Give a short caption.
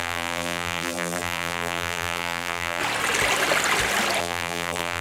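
River water rushing over a shallow rapid, a steady splashing rush close to the microphone, with a faint low hum underneath.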